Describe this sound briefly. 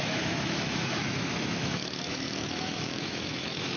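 Road traffic in heavy rain on a flooded road: auto-rickshaw, motorcycle and car engines running steadily under a constant hiss of rain and tyres through standing water.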